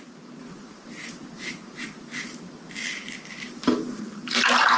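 Closed-comb safety razor strokes scraping through lathered stubble, heard as short faint scratches about every half second. Near the end comes a knock, then a louder wet swish.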